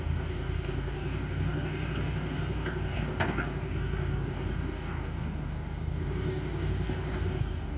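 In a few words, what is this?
truck engine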